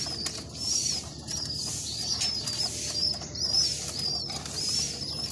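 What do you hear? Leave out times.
Constant high, wavering twittering of small birds, with fantail pigeons cooing softly underneath.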